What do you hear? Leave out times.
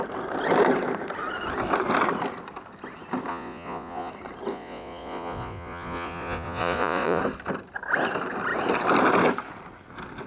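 Radio-controlled short-course trucks driving at a distance: a faint, uneven electric motor whine that swells and fades, with a few short knocks.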